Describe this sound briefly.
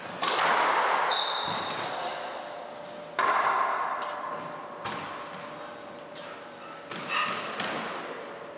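Squash rally.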